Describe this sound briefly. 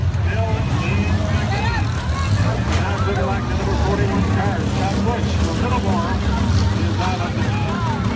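Engines of several small four-cylinder and V6 demolition derby cars running and revving in a steady drone. A crowd is shouting and cheering close by. A few sharp bangs, from cars ramming each other, cut through.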